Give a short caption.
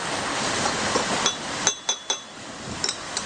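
A teaspoon clinking against a porcelain teacup while stirring.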